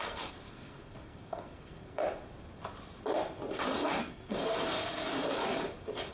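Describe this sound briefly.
Paper cups being put down and shuffled on a laminate wood floor.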